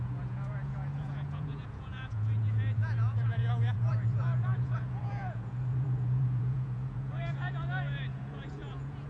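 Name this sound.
engine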